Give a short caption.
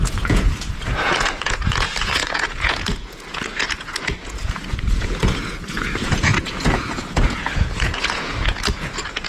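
Ice climbing gear in use: many irregular sharp metallic clicks and jangles of carabiners and hardware, mixed with knocks and scrapes of ice tools and crampons against the ice.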